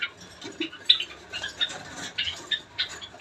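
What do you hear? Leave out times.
Small aviary birds chirping and squeaking rapidly in quick, high, overlapping calls.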